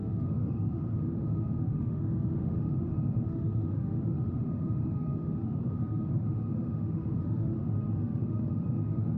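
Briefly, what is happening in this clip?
Cabin noise of a Boeing 777-200 airliner climbing out after take-off.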